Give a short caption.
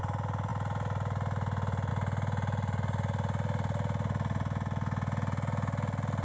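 5.5 HP single-cylinder diesel power weeder engine running steadily under load while its rotary tines till the soil.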